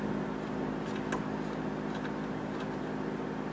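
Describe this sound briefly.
Steady machine hum in the room, with a few faint clicks and taps as aluminum mesh is handled against a plastic grille.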